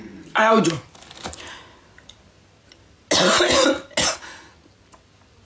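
A woman makes two short wordless voice sounds near the start, then coughs loudly about three seconds in, with a second, shorter cough just after.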